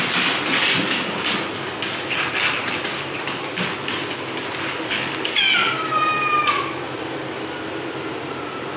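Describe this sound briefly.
Corgi puppy barking.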